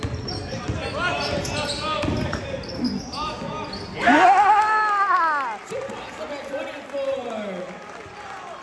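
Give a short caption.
Basketball dribbled on a hardwood gym floor during play, with players and spectators calling out and shouting, in a large echoing gym.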